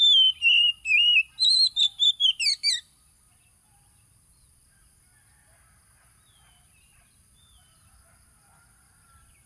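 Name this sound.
songbird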